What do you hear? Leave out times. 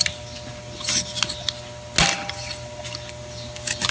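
Scattered small clicks and taps of hands and a screwdriver working a ribbed drive belt onto a metal pulley.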